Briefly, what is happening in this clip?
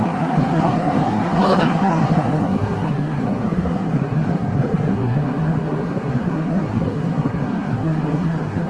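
Steady low road and engine noise inside a moving car's cabin.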